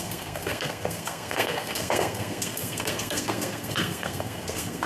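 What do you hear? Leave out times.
Scattered light clicks and knocks of hard plastic scooter engine parts, the air filter box and its intake duct, being handled and fitted to the engine.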